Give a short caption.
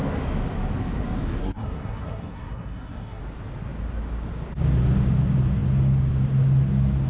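City street traffic: car engines running and passing.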